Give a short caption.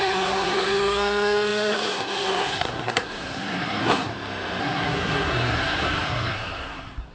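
Fuel-injected Datsun 240Z engine making a full-throttle pull on a chassis dynamometer. It revs up through three short gears, dropping at each shift.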